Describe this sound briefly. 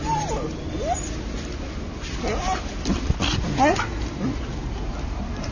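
Small black stray dog whining and whimpering in short high-pitched cries that slide up and down, the excited whining of a dog greeting a person it knows.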